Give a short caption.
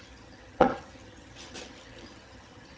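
A few separate hard-plastic knocks and clacks as a 3D-printed beehive frame full of honeycomb is lifted from the hive and a plastic bowl is moved in beside it.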